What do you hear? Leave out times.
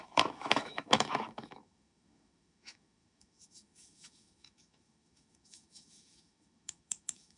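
Plastic toy doctor-kit pieces clicking and clattering as they are handled and snapped into their plastic case. A few quick clicks come first.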